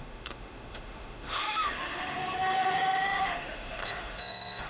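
Toy hexacopter's six small motors spinning up: a rising whine that settles into a steady hum as it lifts off, then eases off. Near the end a short, loud, high-pitched beep.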